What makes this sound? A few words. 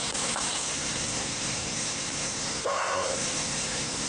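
cat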